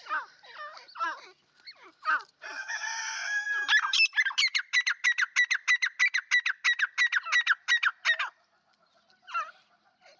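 Gray francolins calling: short downward-sliding notes, then a harsh drawn-out note about two seconds in, followed by a fast run of sharp repeated notes, about seven a second, lasting some four seconds before dying away to faint calls.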